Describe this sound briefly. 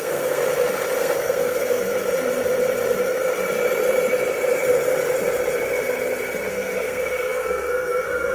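Model steam launch's vertical twin-cylinder steam engine running steadily under steam during a test run.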